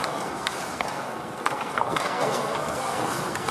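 Ice hockey on the rink: skate blades scraping and carving the ice in a steady hiss, with several sharp clacks of sticks hitting the puck and the ice.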